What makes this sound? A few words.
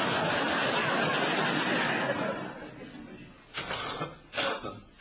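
door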